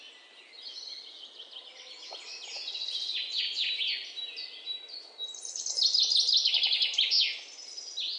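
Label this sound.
birds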